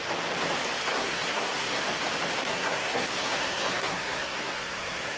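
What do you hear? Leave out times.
Heavy rain pouring steadily, blended with the splash of thin runoff waterfalls down a rock face.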